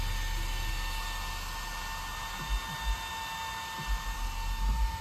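Very deep bass from two Wolfram prototype 18-inch subwoofers driven by a 12,000-watt Wolfram Arctic Wolf amplifier, pulsing several times in the second half. A steady high-pitched whine runs over it.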